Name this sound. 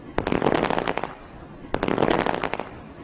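fireworks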